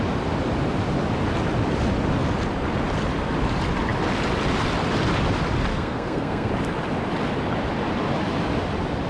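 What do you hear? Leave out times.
Ocean surf breaking on a beach.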